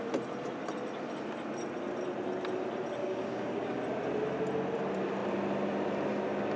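Vehicle running slowly in reverse on a dirt track, heard from inside the cab: steady engine and tyre noise with a faint steady whine.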